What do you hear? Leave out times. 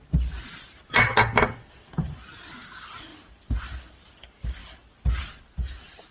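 Cutlery clinking and scraping against a ceramic mixing bowl as dough is stirred, in scattered knocks and a busier run of clinks with a faint ring.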